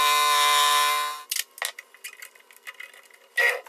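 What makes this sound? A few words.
power tools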